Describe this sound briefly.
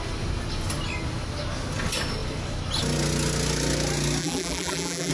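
Small go-kart engine running steadily.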